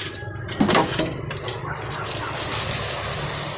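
Styrofoam packing blocks being handled and pulled apart, with two sharp creaks about half a second in, then the printer's clear plastic wrapping rustling under the hands.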